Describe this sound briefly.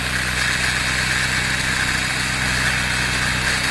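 Electric Align T-Rex 700E RC helicopter in flight, heard from a camera mounted on the machine: a loud, steady whine of the motor and drive gears over a low rotor hum.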